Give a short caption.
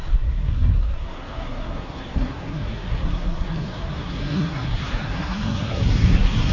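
Thunder rolling.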